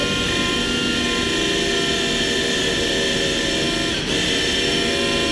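Powered surgical drill running steadily with a high whine as a cannulated drill bit, riding over a guide pin, bores a glide hole through the iliac wing of the pelvis. The whine dips briefly about four seconds in.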